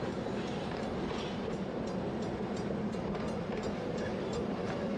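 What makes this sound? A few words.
steam train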